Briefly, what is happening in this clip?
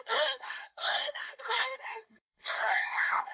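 Women's wordless voices: shrill screams and cries of distress from a woman being pinned down, mixed with another woman's manic laughter. It comes as a string of short, high calls rising and falling in pitch.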